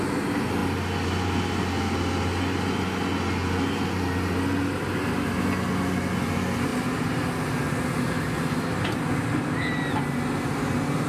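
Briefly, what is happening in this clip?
Caterpillar tracked hydraulic excavator's diesel engine running steadily while the boom and bucket dig soil, its low note changing now and then. A few light knocks sound over it.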